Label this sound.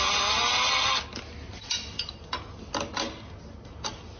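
impact driver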